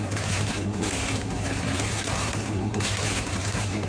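Newspaper crinkling and rustling without a break as it is folded and scrunched around a food parcel, over a steady low hum.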